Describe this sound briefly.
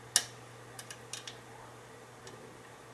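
Small, irregular metallic clicks of a steel hook pick working the pins inside a brass Mul-T-Lock Interactive padlock core under tension.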